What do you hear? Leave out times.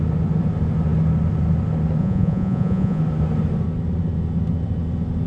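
Lake Renegade amphibian's pylon-mounted piston engine and pusher propeller droning, with wind noise.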